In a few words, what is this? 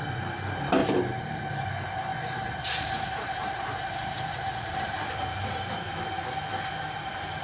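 frying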